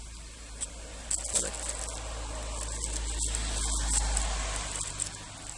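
A low rumble that swells to a peak about four seconds in and then fades, with faint high ticks over it.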